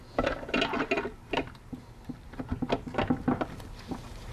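Scattered light clicks and knocks of metal parts as a Volkswagen air-cooled transaxle's aluminium case half is worked down over the carrier assembly and gears.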